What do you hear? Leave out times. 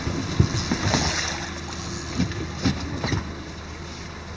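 Water slapping against a small fishing boat's hull, with wind on the microphone and a few scattered thumps.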